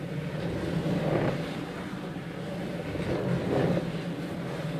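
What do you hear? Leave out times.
Wooden geared drawing machine running, its turning discs and pen arm making a steady low rumble.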